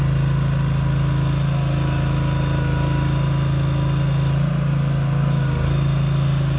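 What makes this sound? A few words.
mower engine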